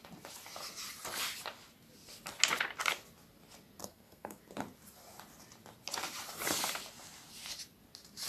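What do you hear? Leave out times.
Soft handling of a glossy paper catalogue: fingertips and nails brushing and tapping the pages, with page turns rustling a few times.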